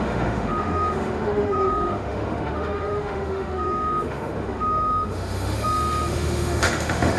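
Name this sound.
snowplow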